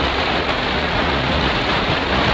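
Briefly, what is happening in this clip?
Heavy wind buffeting the microphone at riding speed on a KTM Duke 125, with the bike's single-cylinder engine faintly audible underneath, its note rising in pitch several times as it accelerates.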